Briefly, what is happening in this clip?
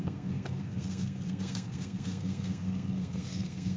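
A steady low mechanical hum, with faint, irregular crackly rustling on top.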